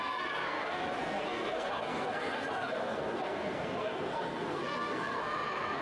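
Crowd of spectators in a hall shouting and calling out, many voices overlapping at once, some high and drawn out.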